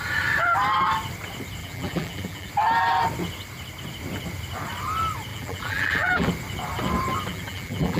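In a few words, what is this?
chicken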